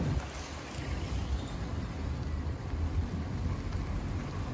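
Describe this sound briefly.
Wind rushing over the microphone of a phone held out of a moving car's window, over the low steady rumble of the car and its tyres on the road.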